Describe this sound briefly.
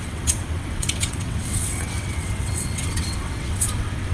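Small clicks, ticks and rattles of a laser printer fuser unit's plastic frame and metal parts being handled and prised at with a metal pick.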